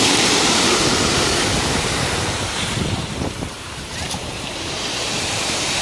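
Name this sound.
ocean waves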